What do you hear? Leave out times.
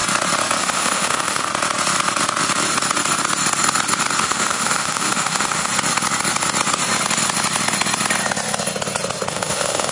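Petrol chainsaw running continuously.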